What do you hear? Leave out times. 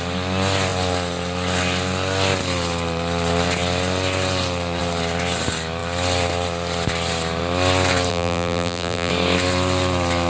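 Backpack brush cutter's small petrol engine running hard while cutting thick grass, its pitch dropping and rising again over and over as the load comes and goes with each swing.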